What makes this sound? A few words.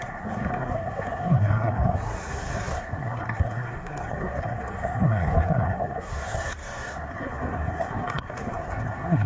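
underwater breathing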